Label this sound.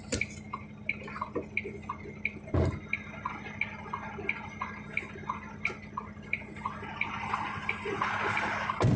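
turn signal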